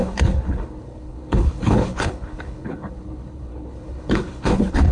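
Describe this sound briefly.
Santoku knife slicing chili peppers into thin rings on a plastic cutting board: sharp taps of the blade on the board in small groups of three or four, with short pauses between.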